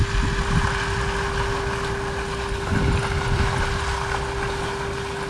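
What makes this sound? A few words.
wind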